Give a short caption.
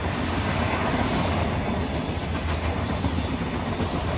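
Freight train of open-top hopper cars rolling past at trackside.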